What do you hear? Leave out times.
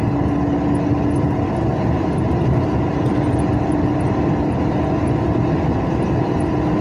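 Vehicle driving along a highway: steady engine and tyre noise with a hum that slowly rises in pitch.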